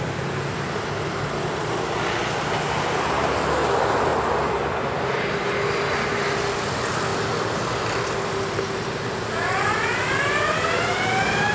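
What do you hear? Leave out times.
City street traffic noise.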